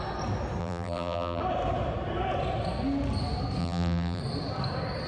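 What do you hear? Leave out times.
A live basketball game in a large gym: the ball bouncing on the hardwood court, sneakers squeaking, and indistinct calls and chatter from players and spectators, all echoing in the hall.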